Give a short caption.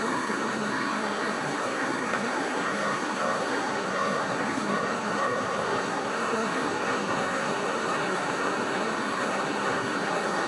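Handheld butane canister torch: gas hisses from the nozzle.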